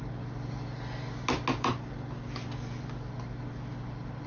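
Quick plastic clicks and knocks, three in a row about one and a half seconds in, as cut cucumber pieces are pressed into a small Tupperware chopper bowl, over a steady low hum. Another sharp click comes at the very end as the blue lid is fitted.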